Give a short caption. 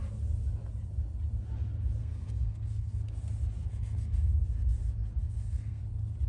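Applicator pad rubbing ceramic wheel coating onto a car wheel in soft, irregular wiping strokes, over a steady low hum.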